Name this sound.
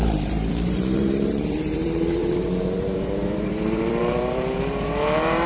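vehicle engine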